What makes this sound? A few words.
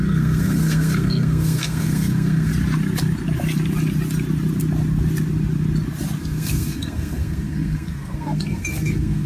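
hum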